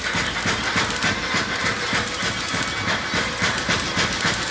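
Electric arc welding on steel: the arc crackles and sizzles steadily.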